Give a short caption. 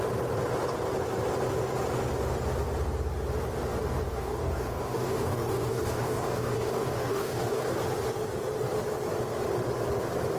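Chevrolet Silverado's 5.3-litre Vortec V8 idling steadily, heard close up in the open engine bay, running nice and smooth.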